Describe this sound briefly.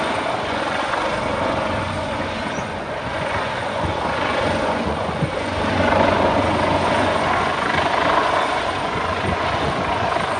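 Helicopter hovering overhead with a rescuer on its hoist cable: a steady rotor and engine rush with a fast chop underneath, swelling and easing slowly as the machine holds position and drifts.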